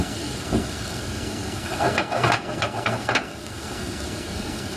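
Chopped onion and garlic sizzling steadily in oil and butter in a stainless steel frying pan over a gas flame, the garlic turning golden. About two seconds in, a quick run of sharp metal clanks as the pan is shaken on the burner grate.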